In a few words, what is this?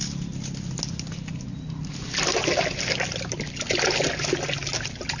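mud digging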